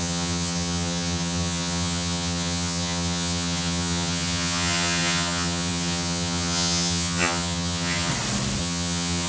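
CNC laser cutting machine cutting a metal sheet: a steady hiss over a low, steady hum, with a brief tick about seven and a half seconds in.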